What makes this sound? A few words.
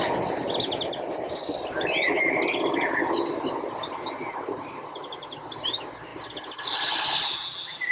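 bird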